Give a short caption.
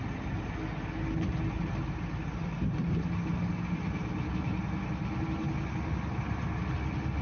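Water-tanker truck's engine running steadily as it drives along a dirt road, heard from inside the cab.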